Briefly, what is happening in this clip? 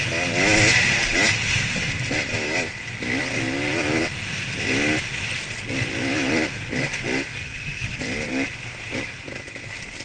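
Enduro motorcycle engine heard from on the bike, revving up and down in repeated quick surges with short drops between them as the throttle is worked over rough dirt.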